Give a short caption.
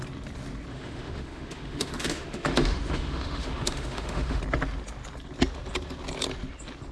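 Wind rumbling on the microphone of a camera moving along a dirt trail.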